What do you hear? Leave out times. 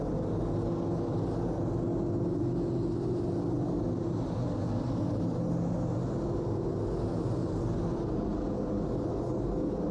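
Paint spray gun hissing with compressed air as it sprays the car.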